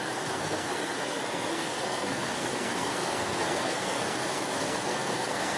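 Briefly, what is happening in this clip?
O gauge tinplate model trains running steadily around their track, a continuous even running noise over the hum of a busy exhibition hall.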